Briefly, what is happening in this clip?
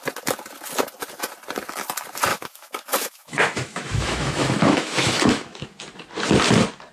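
Cardboard shipping box being torn open by hand: scattered crackles and tearing of cardboard and tape.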